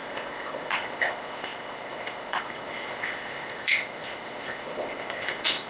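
A metal spoon clicking against a bowl while scooping food: five sharp clicks spread out, the loudest about four seconds in and again near the end.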